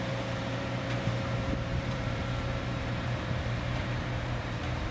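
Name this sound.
construction machinery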